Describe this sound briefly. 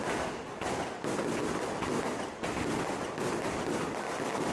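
Fireworks going off in a continuous barrage.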